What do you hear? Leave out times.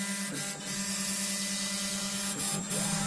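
CNC router's VFD-driven spindle milling clear polycarbonate sheet: a steady machine hum under the hiss of the cutter chewing through the plastic, with scattered sharp clicks from the cut.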